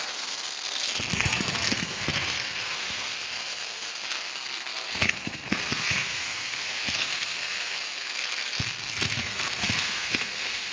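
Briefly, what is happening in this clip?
Fireworks fizzing and crackling without a break, a dense rain-like hiss of burning sparks.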